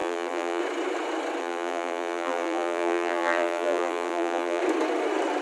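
JCB backhoe loader's diesel engine running steadily.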